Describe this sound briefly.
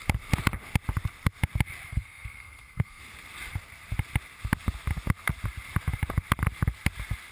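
Fanatic Falcon slalom windsurf board planing over choppy water: the hull slaps the chop in a rapid, uneven string of knocks over a rushing hiss of water and spray.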